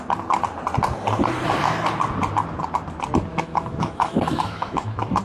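Horse's hooves clip-clopping on asphalt in a quick, even rhythm as the horse is ridden along the pavement.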